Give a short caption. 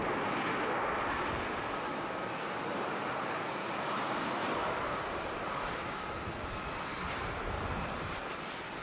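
Jet engines of a twin-engine Boeing 767 airliner at takeoff thrust during the takeoff roll.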